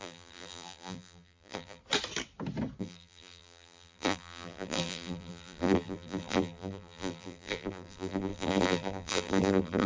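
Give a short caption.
Gloved hands working the car's battery wiring and plastic parts in the engine bay: irregular clicks, knocks and rustles as electrical connectors and plastic pieces are handled and unclipped.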